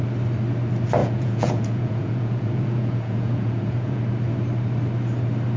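Chef's knife slicing a cantaloupe into wedges, the blade knocking on the cutting board twice about half a second in and twice more near the end, over a steady low hum.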